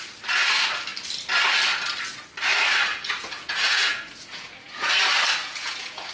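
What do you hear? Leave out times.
Metal shovel and hoe blades scraping and chopping through a pile of sand and gravel on a concrete floor as it is mixed by hand.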